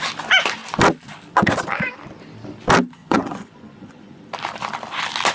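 Sharp knocks and clacks of objects being handled and set down on a table while a package is unpacked, with a few short high sliding cries near the start.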